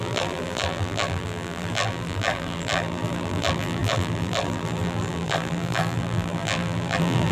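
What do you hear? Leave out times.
A 186F air-cooled single-cylinder diesel being turned over while its injection pump's fuel delivery is tested.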